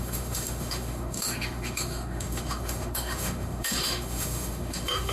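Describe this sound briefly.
Metal spoon clinking and scraping against a soup bowl in irregular sharp taps as soup is eaten.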